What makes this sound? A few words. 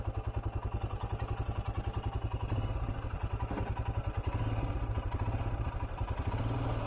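motorcycle engine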